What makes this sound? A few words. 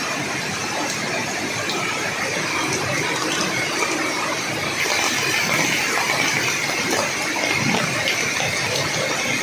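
rain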